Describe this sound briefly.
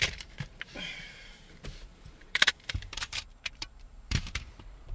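Plastic CD jewel cases clicking and clattering as they are sorted through by hand.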